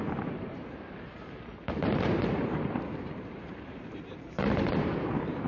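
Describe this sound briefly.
Fireworks shells bursting overhead.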